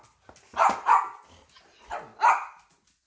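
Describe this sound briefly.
A dog barking.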